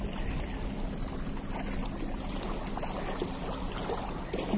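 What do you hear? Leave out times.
Wind rumbling on the microphone over small waves lapping and splashing at a rocky river bank.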